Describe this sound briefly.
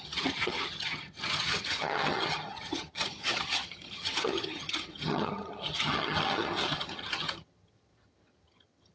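Thin paper being crumpled and scrunched by hand around a plastic bottle: a dense crackling rustle.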